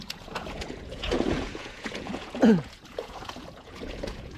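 Hooked catfish splashing and thrashing at the water's surface as it is reeled in, with surges of splashing. A short falling voice sound about two and a half seconds in is the loudest moment.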